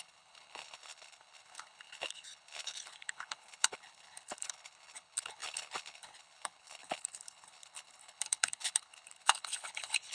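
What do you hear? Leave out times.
Small metal tool clicking and scraping against a die-cast metal toy roller while it is being taken apart, with scattered sharp metallic clinks. There are two longer bouts of scraping and rattling.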